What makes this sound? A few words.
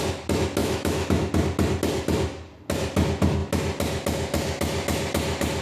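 hammer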